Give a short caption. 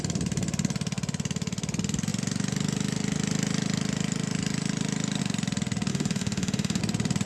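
Small petrol engine aboard a wooden boat running steadily, driving the generator for electrofishing.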